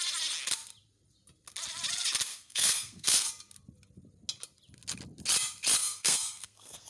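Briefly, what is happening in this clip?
Ratchet wrench with an 8 mm socket clicking as it drives down two bolts.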